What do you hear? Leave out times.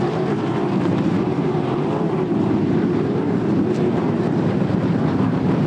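A pack of winged sprint cars' V8 engines running at racing speed around a dirt oval, many engine notes overlapping and rising and falling without a break as the cars come around and pass.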